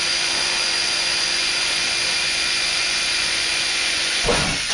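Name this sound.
cordless drill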